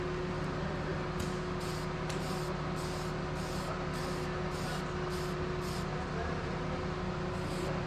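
Aerosol spray-paint can sprayed in many short bursts, roughly two a second, over the steady hum of an idling engine.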